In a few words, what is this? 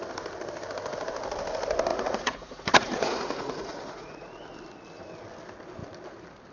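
skateboard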